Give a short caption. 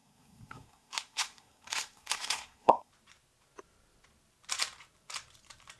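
Fangshi GuangYing 3x3 speedcube turned fast by hand during a solve: quick runs of plastic clicks as the layers turn, in bursts with short pauses between them.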